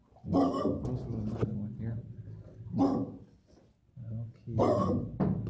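Dog barking in three loud bursts, the first longest, the others short.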